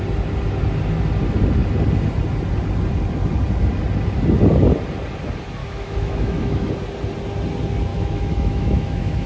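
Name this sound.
car engine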